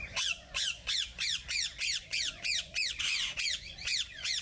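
Indian ringneck parakeet giving a fast run of harsh screeching calls, about four a second, each one falling in pitch.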